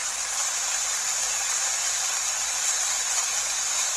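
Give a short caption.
Steady rain, an even hiss with no let-up.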